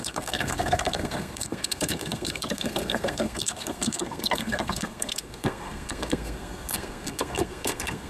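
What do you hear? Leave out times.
Small metal clicks and clinks of nuts, washers and a hand tool on the bolts of an aluminium gearbox cover as they are fitted and tightened, irregular and sometimes in quick runs.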